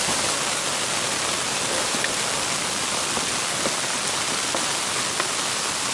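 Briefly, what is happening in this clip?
Firemaple Star X1 gas canister stove burning, a steady hiss with a faint hum while it heats food.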